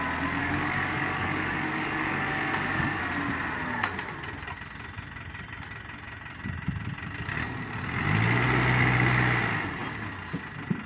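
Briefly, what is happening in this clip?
Small dump truck's engine running at raised speed, its pitch rising and falling, while the tipper bed is hydraulically raised to unload soil.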